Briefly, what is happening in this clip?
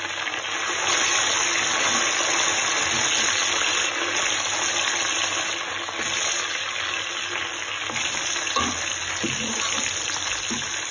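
Almonds sizzling as they fry in hot oil in a pan, stirred with a slotted spoon.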